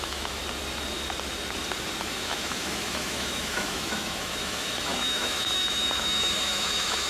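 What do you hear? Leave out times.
Steady hiss of escaping steam from the Taiwan Railway DT650-class 2-8-2 steam locomotive DT668, with a thin high steady whine and a few faint ticks in it.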